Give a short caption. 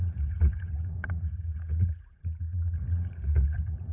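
A sliding-seat rowing wherry under way, its cedar-framed, cloth-covered hull carrying a steady low rumble of water, with sharp knocks from the oars and oarlocks through the strokes and a faint steady whine; the level rises and falls with the strokes.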